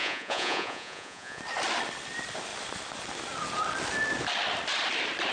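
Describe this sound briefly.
Wooden floor planks being knocked and pressed together as they are fitted into place: irregular sharp wooden knocks and taps in clusters.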